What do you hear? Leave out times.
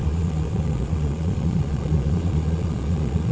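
Idling engines with a steady low rumble: the boat's quad outboard motors running at low throttle to nudge it up onto the trailer, with the tow truck idling.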